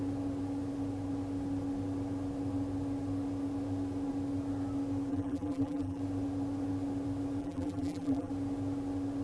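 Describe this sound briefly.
Steady background hum with a constant low tone and faint hiss, unchanging, with no distinct events.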